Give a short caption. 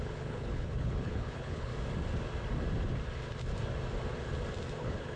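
A motor or engine running steadily with a constant hum, surging briefly a few times.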